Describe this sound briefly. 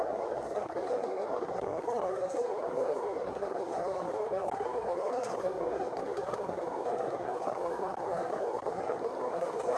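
Steam-hauled passenger train of locomotive Ab608 running steadily along the line: a continuous rumble of wheels on rail, with sparse faint clicks.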